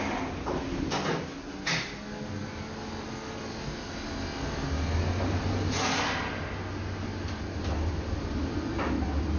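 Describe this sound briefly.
Passenger lift heard from inside the car.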